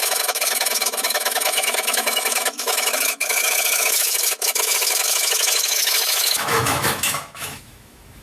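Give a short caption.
Small metal connecting rods being made by hand.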